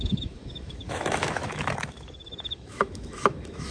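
Two sharp knocks of a knife chopping on a wooden cutting board a little before the end. Earlier there is a rapid, high-pitched pulsing trill, twice, and a brief rush of noise in between.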